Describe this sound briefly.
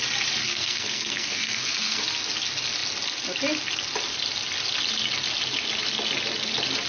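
Rava- and rice-flour-coated stuffed pomfrets shallow-frying in hot oil in a pan: a steady crackling sizzle.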